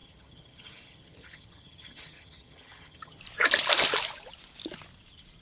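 A caught fish thrashing at the surface of shallow water, giving one loud splash about three and a half seconds in that lasts around half a second, with a few faint splashy sounds around it.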